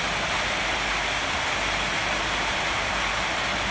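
Light rain falling: a steady, even hiss with no separate drops standing out.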